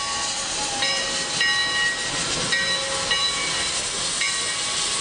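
Steam locomotive Sierra Railway No. 3, a 4-6-0, passing close by with a steady hiss of steam, crossed by short high squeals that come and go every second or so.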